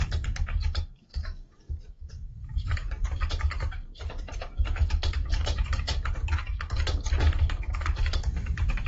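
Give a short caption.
Typing on a computer keyboard: fast runs of keystrokes with short pauses.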